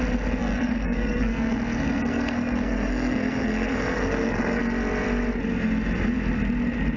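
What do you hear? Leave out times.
Race car engine heard from on board at racing speed, its pitch climbing and dipping repeatedly as the car accelerates and backs off, over a steady low rumble.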